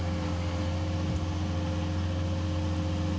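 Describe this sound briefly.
Komatsu skid steer's diesel engine running steadily at working throttle from the operator's seat, a constant drone with a steady higher tone over it.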